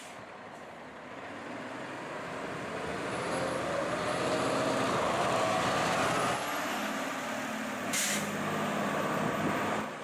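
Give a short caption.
Aerial ladder fire truck's diesel engine pulling out and accelerating, its note rising.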